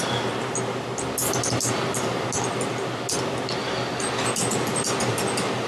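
Computer keyboard typing: scattered light keystrokes with short pauses between them.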